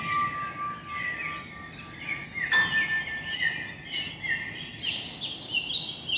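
A night soundscape of dense bird and insect chirping, many short falling chirps, over a steady high tone that jumps higher about two and a half seconds in and drops out near the end.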